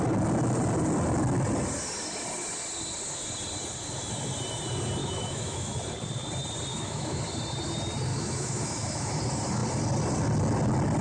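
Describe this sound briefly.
Jet dragster's turbine engine running while the car stands still: a loud, steady rush with a high whine that rises and falls several times.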